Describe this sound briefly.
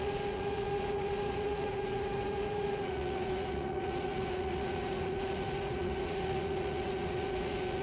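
Ritewing D40 flying wing's motor and propeller running at a steady whine in flight, with wind rushing over the airframe.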